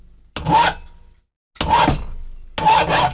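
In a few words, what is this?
hand file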